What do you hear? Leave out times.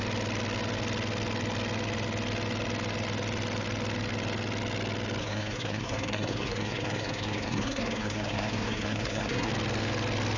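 Diesel engine of a 1978 Versatile 900 four-wheel-drive tractor running loud and steady under load as the tractor pushes snow with a front blade.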